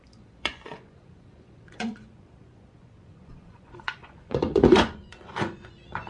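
A metal spoon clinking a few times against the stainless-steel inner pot of an electric pressure cooker, then the cooker's lid set on and turned closed: a louder cluster of clatters and thunks about four and a half seconds in, followed by a couple of lighter clicks.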